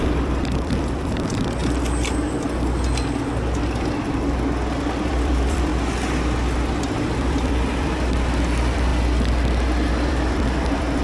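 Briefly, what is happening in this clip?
Steady wind and road noise from riding a bicycle along city streets.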